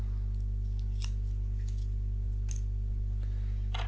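A few faint clicks and rustles of a new tarot deck and its paper band being handled, over a steady low electrical hum.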